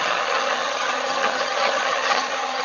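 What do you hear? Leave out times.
A Case IH Steiger articulated four-wheel-drive tractor's engine running steadily under load, pulling a disk ripper through corn stalks.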